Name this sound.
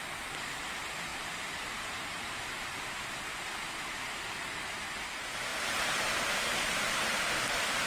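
waterfall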